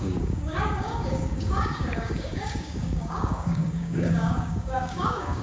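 A woman's voice speaking faintly from a distance, over dense, irregular low thumping.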